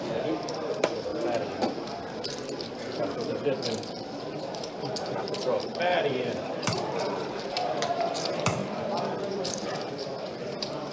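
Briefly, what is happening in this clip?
Card-room ambience: low murmured chatter around the table, with scattered sharp clicks and clinks of clay poker chips being handled and stacked.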